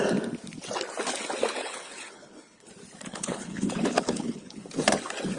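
Water sloshing against a small boat, with irregular swells of noise and a sharp knock about four and a half seconds in.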